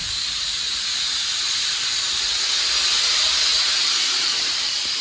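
A steady hiss, swelling a little toward the middle and easing off near the end.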